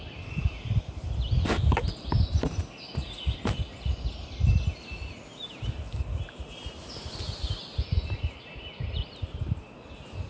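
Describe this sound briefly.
Morning chorus of several birds calling and singing from the trees, many short chirps overlapping throughout.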